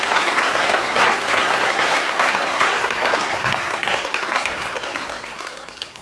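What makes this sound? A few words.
audience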